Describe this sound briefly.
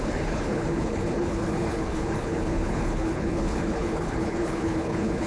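EP2D electric multiple-unit train running between stations: a steady rumble of wheels on rails with a steady hum over it, heard from inside a carriage.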